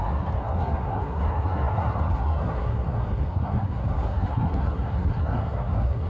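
Kintetsu express train running along the line, a steady rumble of wheels on rails heard from inside the train.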